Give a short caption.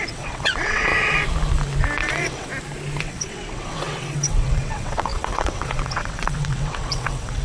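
Wild waterfowl calling across the water.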